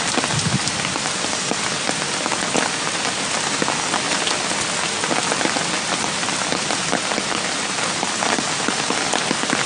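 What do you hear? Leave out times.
Heavy rain falling steadily on a gravel path and puddles.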